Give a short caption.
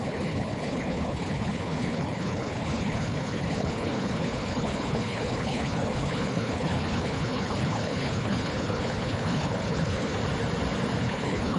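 Steady rushing of fast river rapids, a continuous loud wash of churning whitewater.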